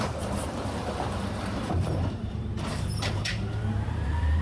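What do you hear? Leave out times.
Garbage truck's diesel engine running with a steady low drone, broken by a series of sharp clanks and bangs.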